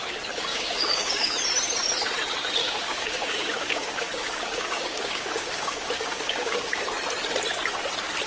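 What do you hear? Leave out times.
Steady rain, with water trickling and dripping as a constant hiss sprinkled with small drip ticks.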